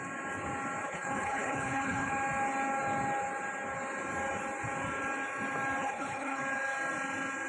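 Flying sofa amusement ride's machinery running: a steady mechanical whine of several held tones over a hiss.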